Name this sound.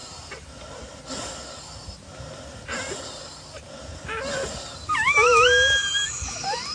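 dog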